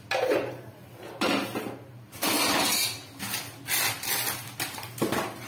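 Metal spoon and steel kitchenware clinking and clattering, a string of separate knocks about a second apart with one longer clatter near the middle, as spices are measured out and added.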